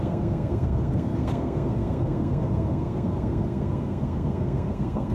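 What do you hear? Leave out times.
Singapore MRT C651 train running steadily, heard from inside the carriage: a continuous rumble of wheels on track with a faint steady whine.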